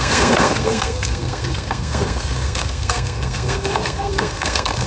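A large knife chopping into a banana plant's trunk, with a sharp chop about half a second in, a second one shortly after, then lighter cuts and the rustle of leaves.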